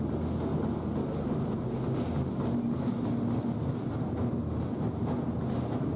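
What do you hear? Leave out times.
Loud, unbroken din of a Hindu temple aarti, with drums and bells beaten steadily and voices mixed in.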